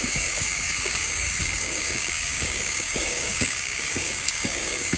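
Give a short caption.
Mountain bike coasting down a dirt singletrack: a steady hiss and rumble of the tyres on dirt and leaf litter, the rear freehub ratcheting, and short sharp knocks and rattles as the bike goes over bumps.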